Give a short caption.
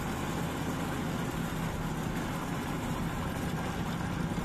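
Homemade steam turbine running steadily, belt-driving a 12-volt DC motor used as a generator: a loud, even rush of steam with a steady low hum underneath.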